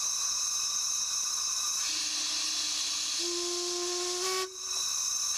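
Steam whistles on a manifold blowing over a steady hiss of escaping steam. A high-pitched whistle gives way about two seconds in to a deeper whistle, which steps up slightly in pitch. The tones break off briefly near the end, leaving the hiss.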